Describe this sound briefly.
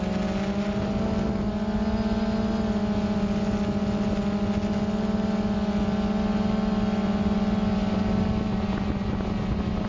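DJI Phantom quadcopter's motors and propellers running in flight.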